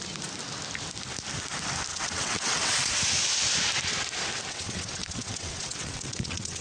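Rain falling on an asphalt road, a steady hiss that swells about two and a half seconds in and then eases, with wind buffeting the microphone underneath.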